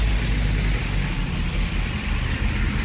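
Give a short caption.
A car driving past on a wet street.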